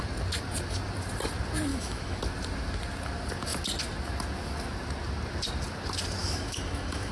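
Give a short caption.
Tennis ball struck with rackets during a baseline rally on a hard court.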